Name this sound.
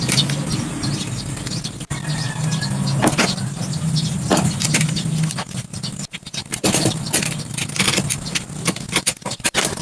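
wood pieces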